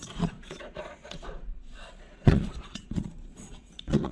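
Knocks, clicks and rubbing of a diesel bunk heater's aluminium housing and burner parts being handled and fitted together on a workbench. There is a sharper knock about two and a half seconds in and another near the end.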